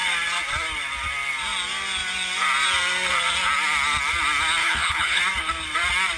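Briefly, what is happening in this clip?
Motocross dirt bike engine revving up and down again and again as it is ridden hard, heard from a helmet camera with wind buffeting the microphone.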